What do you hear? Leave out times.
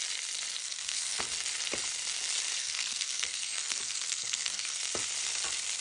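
Sliced onion, garlic and tomato sizzling in hot oil in a frying pan, with a spatula scraping and tapping against the pan.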